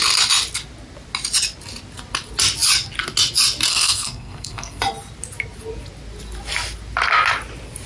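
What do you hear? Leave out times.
Slate cubes being rubbed and scraped clean: an irregular series of short, dry, gritty scraping strokes, some louder than others, with brief pauses between them.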